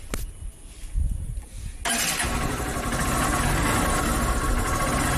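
Motorcycle being started: a sharp click, a brief low crank, then the engine catches about one and a half seconds in and keeps running, getting a little louder near the end.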